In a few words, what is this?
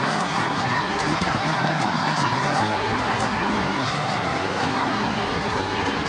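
city ambience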